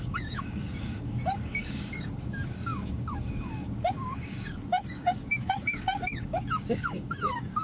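Small white poodles whining and yipping in excitement: many short, high-pitched rising and falling cries, coming thicker in the second half.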